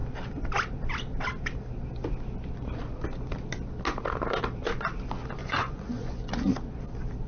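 Light handling noises of stamping supplies: scattered clicks and rustles as a plastic ink pad case is picked up and opened and cardstock pieces are slid across the mat. One sharper knock comes about five and a half seconds in.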